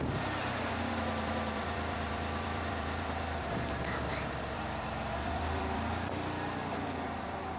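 An SUV's engine running with a steady low hum, after a short thump right at the start; the hum swells briefly around five and a half seconds in.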